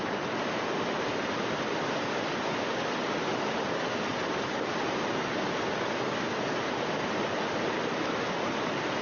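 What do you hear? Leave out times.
Steady rush of a mountain stream cascading over rocks into a pool, even and unbroken.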